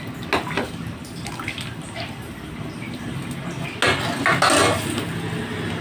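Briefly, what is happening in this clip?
Metal spoon stirring a stainless steel pot of chicken and green papaya broth: the liquid sloshes softly.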